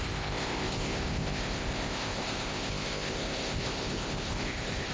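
Heavy downpour: a loud, steady, dense hiss of torrential rain falling on the street and roofs, which cuts off abruptly near the end.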